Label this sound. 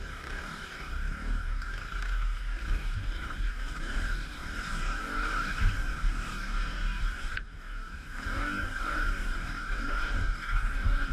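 motorcycle engine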